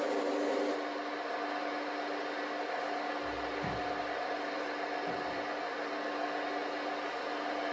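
Radio-controlled model excavators running together: a steady machine drone with a couple of held tones, dropping slightly about half a second in, with a few dull low thumps midway as the booms and buckets move.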